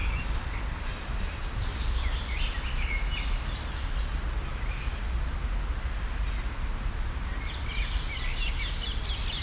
stereofeldaufnahmen im september 07 mittags
project: klang raum garten/ sound in public spaces - in & outdoor nearfield recordings